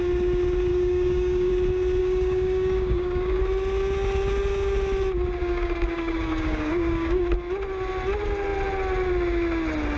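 Racing superbike's engine at high revs under full throttle, with heavy wind rush on the onboard microphone. About five seconds in the note steps down with an upshift; around seven to eight seconds it jumps briefly with downshift throttle blips, then falls steadily as the bike brakes for the corner.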